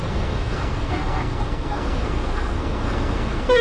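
Bus engine running close by, a steady low rumble, with faint voices about a second in and a voice near the end.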